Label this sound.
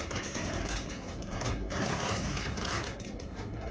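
packaging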